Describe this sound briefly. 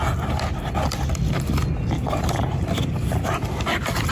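American bully dog panting hard while gnawing on a wooden plank, with a few sharp clicks of teeth on the wood.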